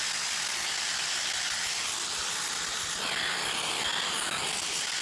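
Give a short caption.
Small high-speed electric carving tool whining as it works the wood, its pitch dipping and rising with the load, in two stretches.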